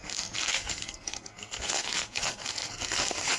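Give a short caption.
A 2007-08 Topps Stadium Club trading-card pack wrapper torn open and crinkled by hand.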